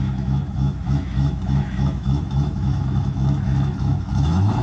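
Ford 6.8-litre V10 engine of a motorhome idling steadily in neutral, with the pitch rising briefly about four and a half seconds in.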